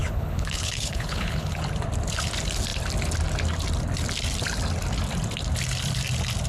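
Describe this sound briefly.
Water running from an outdoor standpipe tap, splashing into cupped hands and falling onto the ground.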